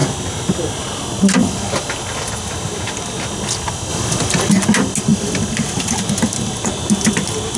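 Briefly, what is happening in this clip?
Scattered light clicks and knocks of hands handling a jigging line and fishing gear.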